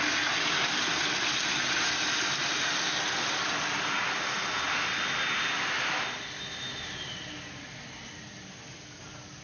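Commercial toilet with a chrome flushometer valve flushing: a loud rush of water for about seven seconds drops off sharply as the valve shuts. A faint falling whistle follows, then a quieter trickle as the bowl settles.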